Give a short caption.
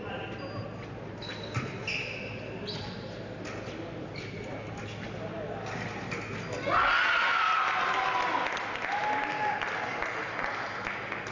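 Fencing foils clashing in short metallic clicks and pings, with footwork stamping on the piste, echoing in a large hall.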